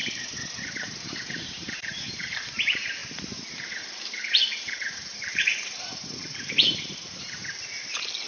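Birds chirping in forest: short, high chirps repeated about once a second.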